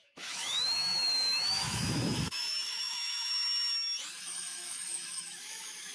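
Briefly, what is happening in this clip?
Electric drill with a twist bit boring into the plastic casing of a flyback transformer.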